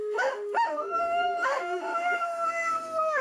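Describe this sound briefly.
Greyhound howling.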